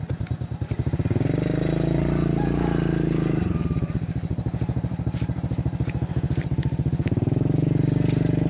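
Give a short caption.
A small engine running throughout with a fast, even pulse.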